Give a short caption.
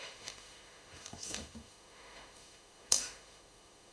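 A hand mixing a moist okara and shiitake filling in a glass bowl, a dense irregular run of short squishing and scraping sounds.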